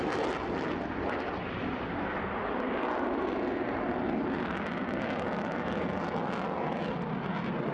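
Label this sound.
jet engine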